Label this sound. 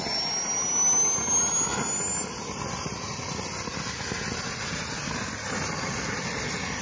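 jet engine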